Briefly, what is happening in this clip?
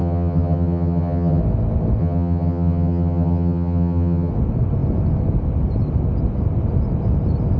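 Honda CBR sportbike engine running steadily on the move.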